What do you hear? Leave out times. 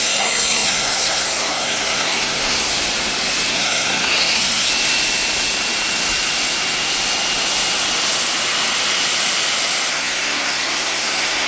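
Turbine engine of a large radio-controlled Kaman K-MAX coaxial model helicopter running with its rotors turning: a steady rushing noise with a thin, high whine that rises slowly in pitch.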